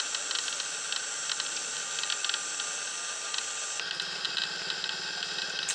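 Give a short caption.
Steady outdoor background noise: a high hiss laced with steady high tones and many short, faint ticks or chirps.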